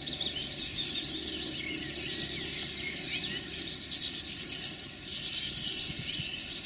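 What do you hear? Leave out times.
Chorus of small songbirds chirping and warbling, continuous and fairly faint.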